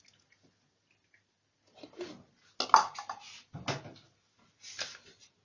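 A few knocks and short clatters of a cup, a plastic funnel and a plastic bottle being handled and set down on a stone counter. They start about two seconds in, after a quiet stretch, and the sharpest knock comes about three seconds in.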